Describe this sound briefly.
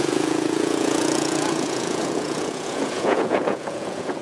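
Motorbike and scooter engines running while riding in heavy two-wheeler traffic.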